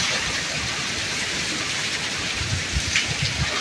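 Heavy rain falling steadily, an even hiss of rain on the ground and standing water, with a few short low rumbles in the second half.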